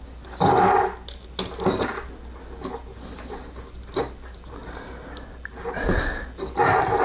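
Small clicks and scrapes of a hex key turning a small screw in a 3D-printer extruder assembly. A short, low, voice-like sound comes about half a second in, and another starts near the end.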